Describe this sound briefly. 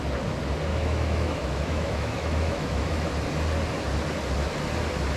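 Wind buffeting an action camera's microphone: a steady rushing hiss over a low, fluttering rumble.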